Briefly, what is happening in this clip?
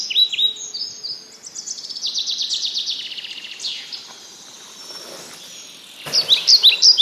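Small songbirds singing: rows of short, high, falling chirps and a trill.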